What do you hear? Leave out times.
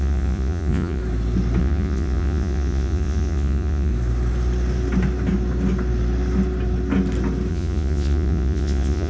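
Cat 314 hydraulic excavator's diesel engine running steadily under load, with a constant whine, while it works into the trees; scattered sharp knocks and cracks come through it.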